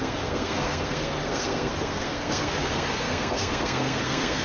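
Narrow-gauge railroad cars rolling along the track: a loud, steady rumble with a few sharp clicks of the wheels over the rails.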